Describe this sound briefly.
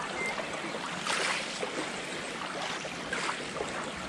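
Small waves lapping at the loch's shore.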